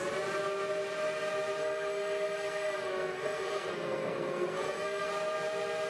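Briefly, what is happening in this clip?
Steam whistles of geared logging locomotives (Shays and a Climax) blowing long, continuous blasts that sound several notes at once. The pitch shifts and steps several times as whistles start, stop and overlap.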